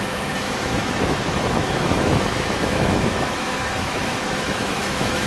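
Steady machinery hum: a low rumble with a few faint constant tones, swelling slightly about halfway through.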